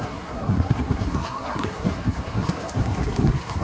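Horse cantering on a sand arena: rhythmic hoofbeats on the sand, growing louder as the horse comes closer near the end.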